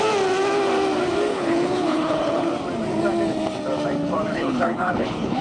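Engines of several racing sidecar outfits running hard together on a grass track, a steady engine note that wavers in pitch and dips briefly about four and a half seconds in.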